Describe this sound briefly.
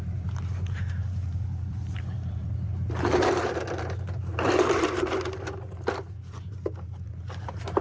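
Steady low rumble of an idling vehicle engine.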